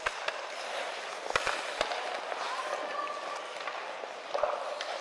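Ice hockey play: hockey sticks and puck clacking sharply, about five knocks with three of them close together around two seconds in, over the steady scrape of skates on the ice.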